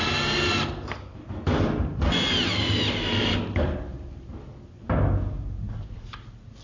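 A drill-driver drives the screws down on a fuel-level sender's mounting plate. Its motor whine stops about half a second in, a couple of clicks follow, then a second short run drops in pitch as the screw seats. A single knock comes about four and a half seconds in.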